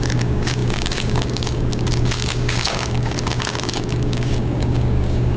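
Shiny foil trading-card pack wrapper being torn open and crinkled by hand: a dense, irregular crackling, thickest in the middle.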